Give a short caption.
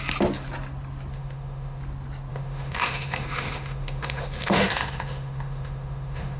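A cat nosing and pawing at a small paper box on a wooden table: scattered light taps and rustles of the box.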